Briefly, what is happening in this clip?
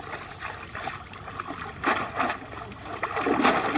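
Shallow muddy water splashing and sloshing as hands scoop and churn through it while fishing by hand.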